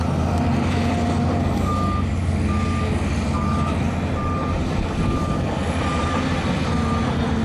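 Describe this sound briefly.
Heavy earthmoving machinery, a bulldozer and dump trucks, working with their diesel engines running loud and steady.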